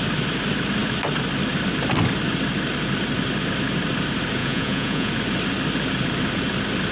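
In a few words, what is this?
car engine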